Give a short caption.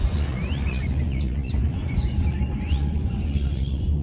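Many small birds chirping and calling over a steady low rumble.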